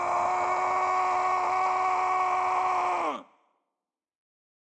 Kingly Yell - WITH reverb
Warrior aggressively yelling with added reverb.
Taken from my Viking audio drama: Where the Thunder Strikes
Check that story out here:
Never stop pluggin', am I right? haha.
I hope you this will be useful for you. Cheers~